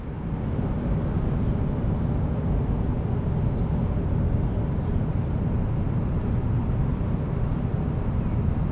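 An FPV racing drone comes down on brick paving with a few quick knocks right at the start, and its motor whine cuts off. After that there is only a steady, low rumble of outdoor city background noise while the camera lies still on the ground.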